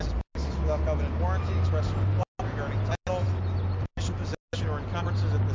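A man's voice, an auctioneer reading out the terms of a property sale, over a steady low rumble. The sound cuts out to silence for an instant several times.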